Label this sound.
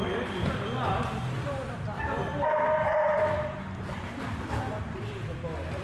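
dog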